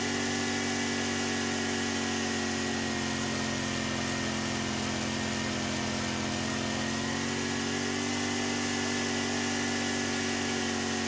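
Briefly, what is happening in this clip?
Snowblower engine running steadily under load while it cuts through deep snow and throws it out of the chute. Its note wavers slightly in pitch a couple of times.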